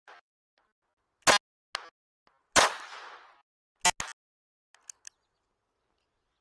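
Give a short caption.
Walther P22 .22 LR semi-automatic pistol firing.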